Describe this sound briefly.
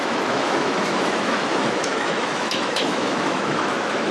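Loud, steady noise of a storm's rain and wind beating on the building, with a few sharp ticks of impacts scattered through it.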